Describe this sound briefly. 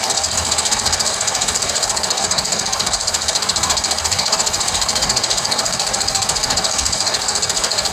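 Super 8 film projector running with a fast, even mechanical clatter.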